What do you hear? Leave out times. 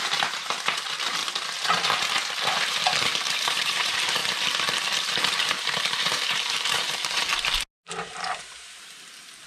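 Shredded squirrel meat frying in hot oil in a cast iron skillet, sizzling with dense, fast crackling and popping as the moisture in the wet meat hits the oil.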